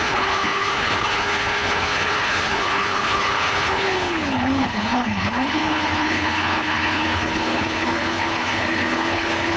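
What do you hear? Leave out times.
Shortcar race car's engine running hard at high revs, heard from the cockpit.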